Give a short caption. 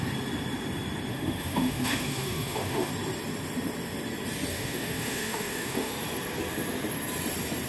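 SBB double-deck passenger train rolling past along a station platform: steady wheel-on-rail running noise with hiss, growing louder towards the later part.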